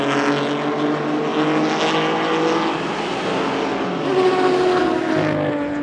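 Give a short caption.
Historic racing touring cars, Ford Capri RS 3100s and Ford Escorts among them, passing at speed. Several engines overlap, their pitch climbing as they accelerate and dropping as they lift and change gear.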